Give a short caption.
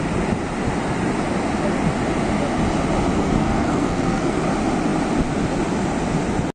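Ocean surf breaking on a sandy beach, a steady wash of noise mixed with wind rumbling on the phone microphone.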